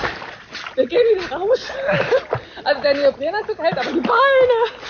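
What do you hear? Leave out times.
Lake water splashing and lapping, with the splashes of people wading and swimming.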